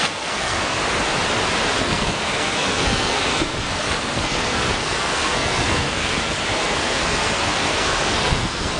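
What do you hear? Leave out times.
Strong gusting wind buffeting the microphone over storm waves breaking on a lakeshore. A steady rush of noise, with a few brief lulls.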